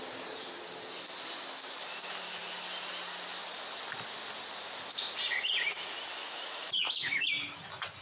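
Birds calling in woodland: scattered short high chirps, then a few quick descending call notes, and a louder burst of short calls near the end.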